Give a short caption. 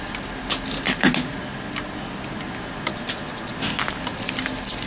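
Scattered sharp clicks and snaps, often in quick clusters of two or three.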